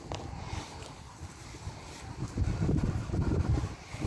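Wind buffeting the microphone in uneven low rumbles, quiet at first and stronger over the last second and a half.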